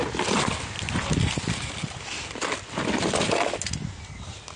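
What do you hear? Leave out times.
A cardboard shipping box being cut open with kitchen shears and its lid pulled back: scissor snips, cardboard scraping and rustling, and gravel crunching underfoot, with a few sharper clicks and scrapes.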